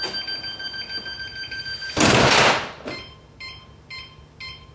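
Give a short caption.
Honeywell burglar alarm keypad sounding a steady exit tone.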